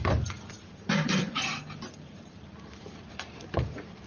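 A few separate clinks and knocks of kitchen utensils against metal cookware. The loudest come about a second in, with single knocks near the end.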